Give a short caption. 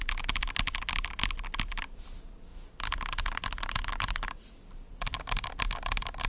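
Typing on a KUIH60 aluminium-case 60% mechanical keyboard with KTT Matcha tactile switches, a PC plate and SA-profile keycaps.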